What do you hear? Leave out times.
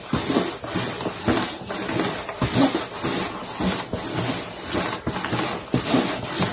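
Upturned paper cups slid, scraped and knocked about rapidly on a cardboard box top: a dense, irregular run of light clicks and scraping.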